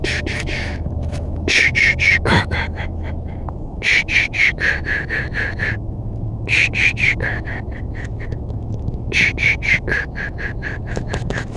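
A bird calling in five runs of rapid, short notes, each run falling slightly in pitch.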